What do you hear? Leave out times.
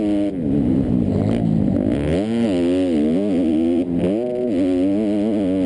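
A four-stroke motocross bike's engine heard up close from on the bike, revving hard and falling off again and again as the throttle is worked around a dirt track.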